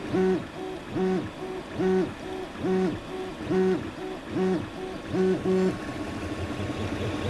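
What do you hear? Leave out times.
Stepper motors of an Anet A8 3D printer driving the print head back and forth.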